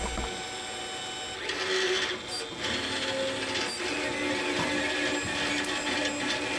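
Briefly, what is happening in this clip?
Monoprice Maker Select Mini V2 3D printer starting a print: its stepper motors whine in shifting tones as the print head and bed move.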